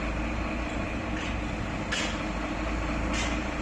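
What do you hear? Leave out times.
Diesel engine of a crane truck running steadily with a deep rumble, keeping the truck-mounted hydraulic crane powered.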